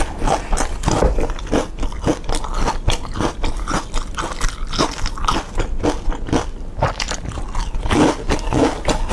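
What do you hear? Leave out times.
Close-miked biting and chewing of crisp biscuit pieces: many irregular crunches and crackles, one after another.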